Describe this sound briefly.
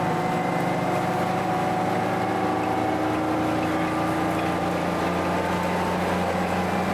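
GM TDH-5303 transit bus's Detroit Diesel two-stroke engine running as the bus drives.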